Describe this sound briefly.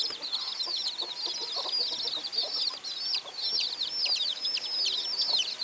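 A group of young chicks peeping without pause, many high, downward-falling peeps overlapping each other.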